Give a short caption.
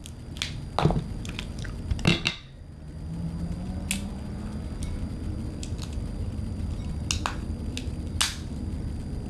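Blue crab shell being cracked and broken open.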